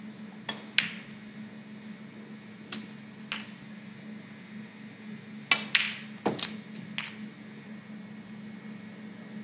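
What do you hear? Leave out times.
Snooker balls clicking on the table.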